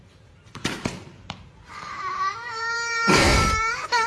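A young boy crying after being hit by a ball: a couple of sharp knocks about a second in, then a wail that starts about two seconds in, rises in pitch and is loudest near the end.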